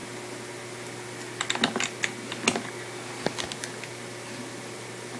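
Computer keyboard keys pressed: a scatter of quick, sharp clicks between about one and a half and four seconds in, over faint steady hiss.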